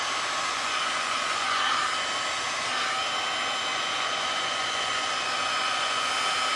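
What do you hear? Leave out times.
A few light handling knocks.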